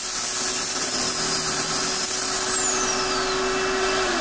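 Shop vacuum running loudly as dust extraction for a pocket-hole drilling machine: a steady motor hum under a high whine. The whine falls in pitch about two and a half seconds in, and the hum drops near the end as a motor winds down.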